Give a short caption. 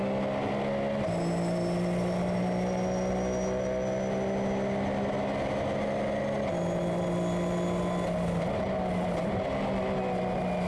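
Porsche 911 race car's flat-six engine running hard at high revs. The note holds steady for long stretches.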